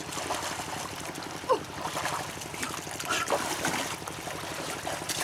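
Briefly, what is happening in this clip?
Muddy water splashing, sloshing and trickling in irregular bursts as a person wades through a shallow pond and dips and lifts a mesh fishing net, water streaming out of the net.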